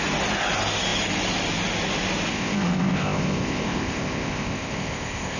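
Street traffic with motor scooters passing close by over a steady road noise, their engine hums rising and fading one after another.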